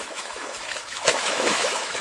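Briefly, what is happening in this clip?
Shallow muddy pond water splashing and sloshing as people wade and grope through it.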